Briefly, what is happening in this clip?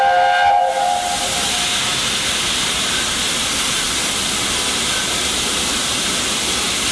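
An LNER A4 steam locomotive hisses loudly and steadily as steam escapes.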